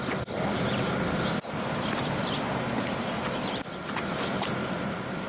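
Outdoor background: a steady hiss with faint, evenly repeated high chirps and two brief light clicks.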